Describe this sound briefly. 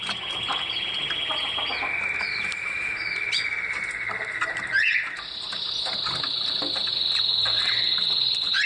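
Cage songbirds singing.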